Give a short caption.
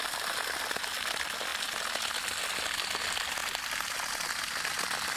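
Water gushing steadily from the open end of a PVC outlet pipe and splashing onto grass, delivered by a non-electric pressure (siphon) pump drawing from a river.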